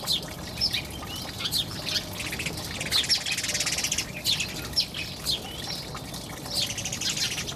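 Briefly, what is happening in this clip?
Flock of house sparrows chirping, many short high chirps coming in busy clusters.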